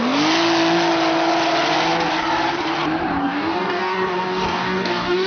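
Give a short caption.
Twin-turbo 3.8 V6 swapped from a Genesis Coupe into an Infiniti G35 coupe drift car, run hard through a drift. The revs repeatedly drop and climb back up to a high, held pitch, over the squeal and scrub of spinning rear tyres.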